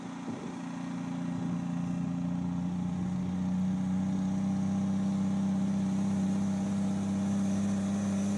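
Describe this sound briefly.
Diesel engine of a loaded logging truck running steadily under load.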